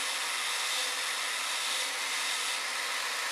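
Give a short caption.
Wire wheel brush spinning in a drill press, scrubbing a steel part of a vintage Stanley No. 3 bench plane held against it to clean it: a loud, steady, harsh whir.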